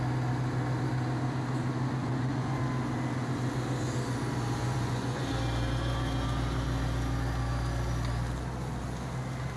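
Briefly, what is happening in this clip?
Diesel engine of a 2006 JCB JS160W wheeled excavator idling steadily.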